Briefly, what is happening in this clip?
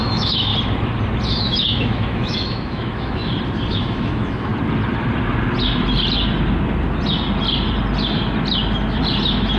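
Birds chirping, with many short rapid calls throughout, over the steady low rumble of a departing diesel-hauled log train moving away into the distance.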